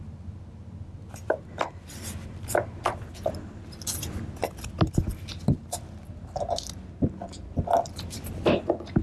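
Paper being handled: a string of short crinkles, crackles and taps as pieces of paper are picked up, moved and tucked into journal pages, starting about a second in, over a faint low hum.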